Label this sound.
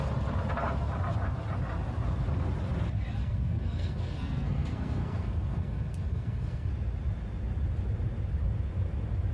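traffic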